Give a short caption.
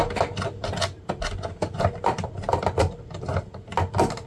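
Plastic chassis parts and wiring of an opened Sharp GF-9494 boombox being handled and shifted by hand: irregular light plastic clicks and taps.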